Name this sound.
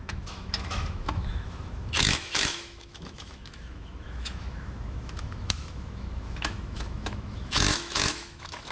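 impact wrench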